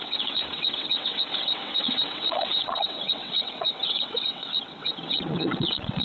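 Small birds chirping in many short, high, quickly repeated chirps, heard through a security camera's microphone that cuts off the top of the sound. A run of low dull thumps comes in a little past the middle and is the loudest part.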